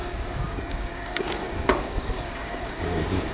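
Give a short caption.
Mountain bike rolling along a dirt trail, heard from a bike-mounted microphone: a steady low rumble of tyres and wind on the microphone.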